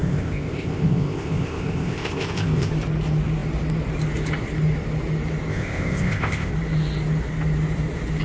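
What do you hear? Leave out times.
Steady low machinery hum from the container ship Maersk Montana, over a rushing, fluttering noise of wind and sea, with a few faint ticks.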